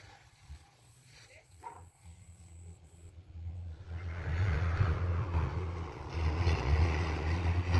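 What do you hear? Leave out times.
Footsteps crunching through dry pasture grass as the phone is carried.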